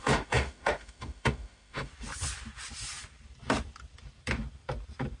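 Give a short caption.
Plastic pry tool working around the seam of a Dell Precision 3470 laptop's bottom cover: irregular sharp clicks and snaps as the cover's clips come loose, with short stretches of scraping along the edge.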